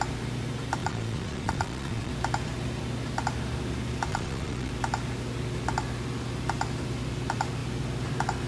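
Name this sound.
clicks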